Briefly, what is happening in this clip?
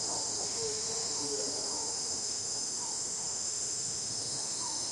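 A steady, high-pitched chorus of insects droning in the forest.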